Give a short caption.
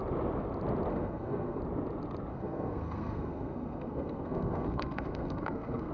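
Riding noise from a moving Yamaha Ray ZR scooter, heard from a camera mounted on the scooter.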